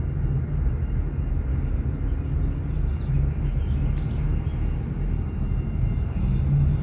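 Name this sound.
diesel locomotive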